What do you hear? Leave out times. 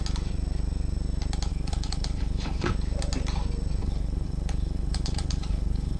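Clicks of computer keys and mouse buttons in short, irregular runs.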